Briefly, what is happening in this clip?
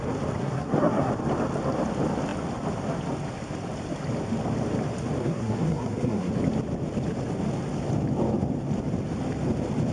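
Thunder rumbling long and low over steady rain.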